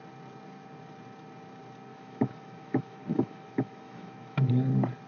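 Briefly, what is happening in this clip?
Computer mouse and keyboard clicks over a steady electrical hum.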